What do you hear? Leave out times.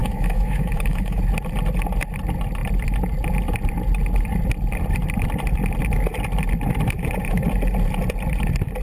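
Mountain bike rolling down a rocky dirt trail, heard through a bike-mounted GoPro as a loud, steady, muffled rumble of wind and the jolting of the bike over stones, with most of the sound low.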